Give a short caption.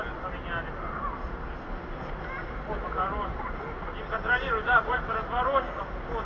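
Players' shouts and calls echoing around a large inflated sports dome during a football match.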